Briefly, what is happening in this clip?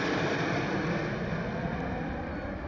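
Jet noise of a formation of six J-10 fighter jets flying past.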